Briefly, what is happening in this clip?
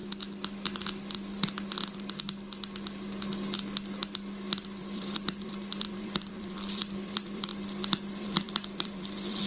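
Clarke 135TE Turbo MIG welder tack-welding 25 mm steel box section.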